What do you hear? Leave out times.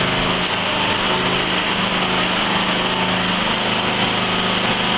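Small engine of a Wacker Neuson walk-behind mini dumper running steadily as it drives with a load of screed.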